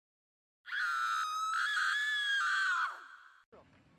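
A long, high-pitched scream starting about a second in, held for about two seconds with a slight waver, then trailing off.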